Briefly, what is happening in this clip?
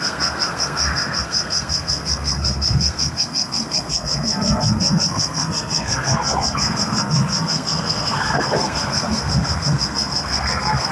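Insects trilling steadily in a high, fast-pulsed chirring.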